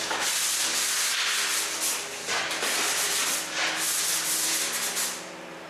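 Airless paint spray gun hissing as it sprays water-based enamel onto a window frame, in several long trigger pulls with a short break about two and a half seconds in, stopping near the end.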